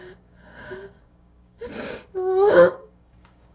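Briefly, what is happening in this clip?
A woman sobbing: about six gasping breaths, most broken by short wavering cries.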